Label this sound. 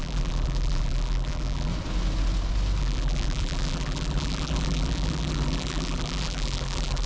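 car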